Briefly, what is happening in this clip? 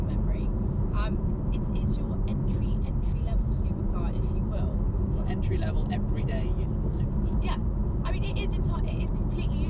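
Steady in-cabin drive noise of a McLaren 570S Spider cruising with the roof up: its twin-turbo 3.8-litre V8 and road noise as an even low rumble, with two people talking over it.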